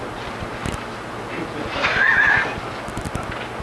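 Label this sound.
human voice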